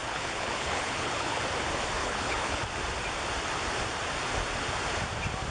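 Wind blowing outdoors: a steady rushing noise with low, uneven buffeting where it hits the microphone.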